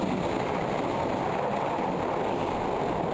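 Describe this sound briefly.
Southern electric multiple-unit train passing close by on the near line, a loud rush of wheel-on-rail noise with some clickety-clack. The noise holds steady.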